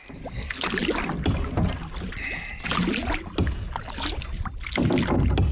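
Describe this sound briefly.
Canoe on the water.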